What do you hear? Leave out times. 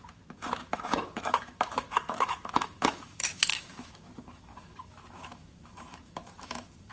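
Scissors snipping and fingers pulling tangled hair off a vacuum cleaner's brush roll: an irregular run of clicks, snips and scratches against the plastic floor head.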